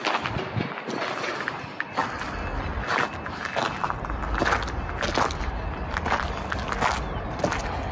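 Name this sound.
footsteps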